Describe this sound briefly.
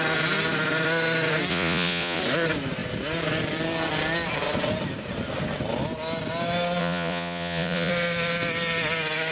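Engine of a small two-stroke motocross bike revving up and down as it is ridden, its pitch rising and falling with the throttle many times over.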